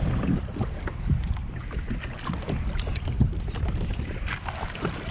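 Wind buffeting the microphone over water slapping against a kayak hull, with scattered small knocks and clicks.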